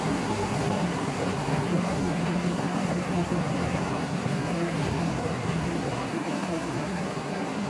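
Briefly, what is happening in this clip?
Cessna 172's engine droning in the cockpit and easing off as power comes back.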